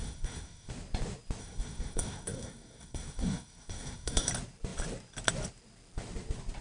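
Two Cairn terrier mixes playing together: irregular clicks, knocks and scuffles from their paws and bodies, with short lulls about three and six seconds in.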